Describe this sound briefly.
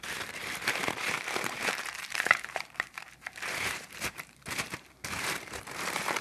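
Thin clear plastic bag crinkled and squeezed between the fingers.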